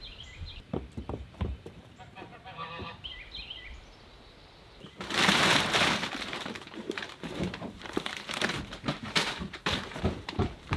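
Birds chirping with short repeated notes over quiet background; then, about five seconds in, loud rustling and crinkling of large plastic sacks being pulled and handled, with scattered crackles.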